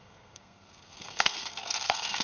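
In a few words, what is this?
armour clash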